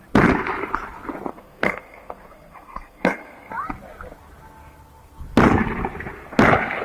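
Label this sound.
fireworks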